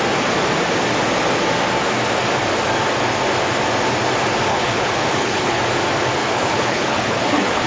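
Vacuum frying machine running: a steady, even rushing noise with a faint hum beneath it.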